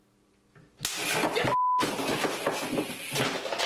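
A homemade mains-powered taser circuit blowing up when switched on: a sudden loud blast about a second in, then about three seconds of loud, crackling, hissing noise as the circuit burns and smokes. A short censor bleep cuts in partway through.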